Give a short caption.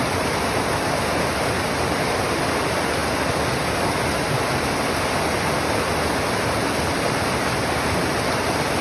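Small mountain creek cascading steeply over rocks: a steady, unbroken rush of white water.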